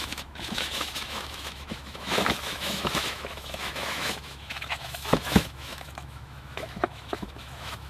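Fabric bag rustling and plastic storage boxes and crates being handled and lifted out of a car's cargo area, with two sharper knocks about five and a half seconds in and a few light clicks after.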